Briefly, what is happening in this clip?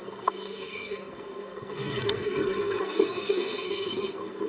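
Scuba diver breathing through a regulator underwater.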